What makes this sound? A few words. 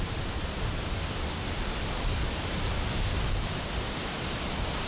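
ambient noise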